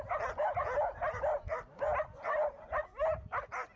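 A dog barking rapidly and repeatedly, short high yapping barks about three a second.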